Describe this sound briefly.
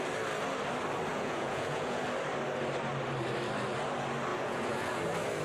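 A pack of dirt-track modified race cars with V8 engines racing around the track, their engines running loud and steady together. Several times the sound swells louder as cars come past close by.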